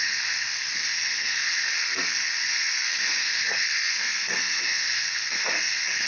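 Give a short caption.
Vegetables sizzling steadily in hot oil in an iron kadai while a steel spatula stirs them, clicking and scraping against the pan at irregular moments.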